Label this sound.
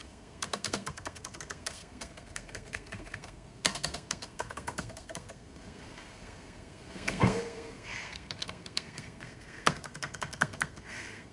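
computer keyboard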